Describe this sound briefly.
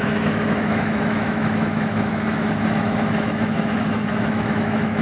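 Perkins 4006 diesel generator set running at steady speed: a constant, even engine drone with a steady hum.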